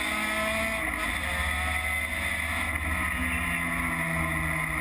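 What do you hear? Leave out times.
Racing pickup truck's engine heard from inside the cockpit at race pace, its pitch rising and falling again and again as the driver accelerates, shifts and lifts for corners, over a steady hiss of wind and road noise.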